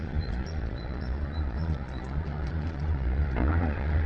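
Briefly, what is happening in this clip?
Wind rumbling on the microphone.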